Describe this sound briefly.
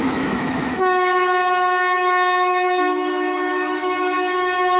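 Indian Railways WAP-4 electric locomotive running light, its rumble and rush growing louder as it nears and passes.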